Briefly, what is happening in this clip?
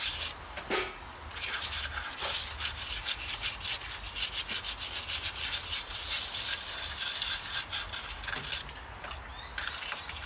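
Hand scrubbing of a differential housing during cleaning.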